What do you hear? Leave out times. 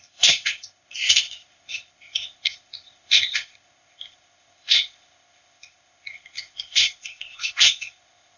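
Hands handling an Ethernet cable and its stripped copper-clad conductors: a string of small, irregular clicks, rustles and scrapes.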